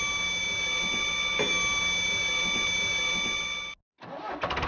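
Small geared electric motor giving a steady high-pitched whine as it slowly swings a miniature pipe arm upward. The whine cuts off abruptly about four seconds in, and another small machine starts running with a fast, even rattle near the end.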